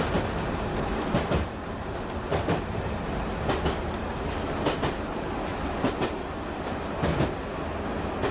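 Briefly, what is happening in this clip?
Diesel multiple unit running along jointed branch-line track, heard from the cab.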